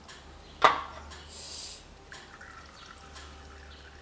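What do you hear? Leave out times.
Hot engine oil running out of a motorcycle's sump drain hole and dripping into a metal basin.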